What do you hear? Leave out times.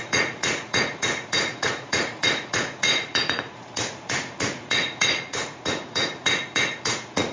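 Hand hammer forging a red-hot ball peen hammer head on an anvil.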